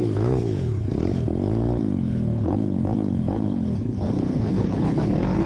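Pit bike engine revving up and dropping back again and again as the throttle is worked, then holding a steadier pitch for the last second or two.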